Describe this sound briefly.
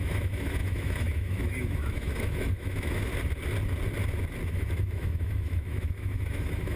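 Riding noise of a 2020 Honda Africa Twin picking up speed: its parallel-twin engine running under heavy, steady wind rumble on the microphone.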